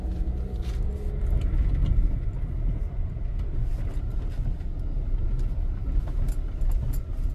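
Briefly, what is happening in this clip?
Car driving, heard from inside the cabin: a steady low rumble of engine and road noise.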